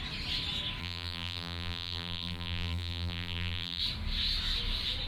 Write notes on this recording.
Birds singing, Binaural recordings, Sony PCM D100+ Soundman OKM II